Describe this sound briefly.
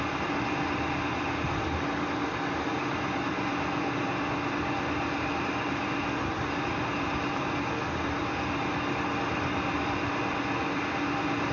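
Electric motor of a gauze cutting machine running with a steady hum.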